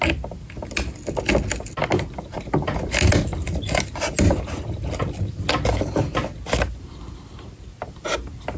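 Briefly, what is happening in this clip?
Gloved hands fitting coil-over shock absorbers onto an RC buggy's aluminium shock tower: irregular clicks and knocks of plastic and metal parts over glove handling noise.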